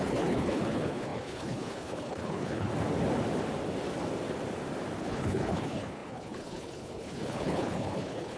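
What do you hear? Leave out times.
Ocean waves washing.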